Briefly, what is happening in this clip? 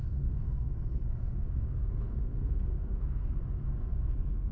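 Car driving, heard from inside the cabin: a steady low rumble of engine and tyres, with a few scattered short clicks and ticks.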